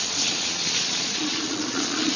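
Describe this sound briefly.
Steady rush of rainwater running off after rain.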